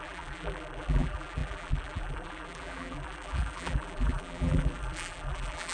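Handling noise while unpacking a blood pressure monitor: low thuds and bumps from items being set down and moved, with one sharp knock about one and a half seconds in. Near the end comes a brief crinkle of plastic packaging.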